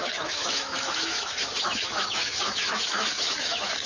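A metal ladle stirring and scraping through a bubbling, sizzling syrupy liquid in a metal wok: a steady dense crackle of small pops, with the ladle's clicks against the pan.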